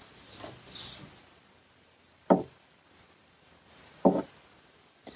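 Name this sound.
wood staining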